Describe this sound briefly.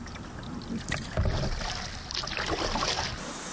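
A canoe being paddled with a double-bladed paddle: a few water splashes and drips as the blades dip, over steady wind and water noise.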